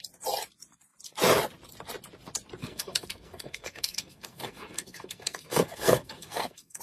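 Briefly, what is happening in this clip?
Close-miked eating sounds: noodles slurped, mouth chewing, and small plastic snack packets crinkling and being torn open, as a run of sharp crackles and rustles.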